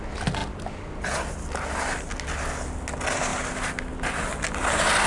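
Bare hands scooping and turning a chunky potting mix of leca pebbles, horticultural charcoal and orchid bark in a plastic bowl: repeated gritty crunching and rustling strokes about once a second, the strongest near the end.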